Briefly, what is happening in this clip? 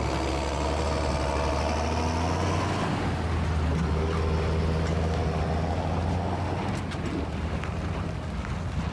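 John Deere tractor's six-cylinder diesel engine pulling under load as it tows a heavy trailer through deep mud.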